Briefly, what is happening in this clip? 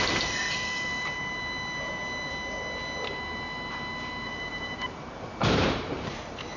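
Volkswagen Scirocco's 1.4 TSI turbocharged four-cylinder engine idling steadily after an oil and filter change.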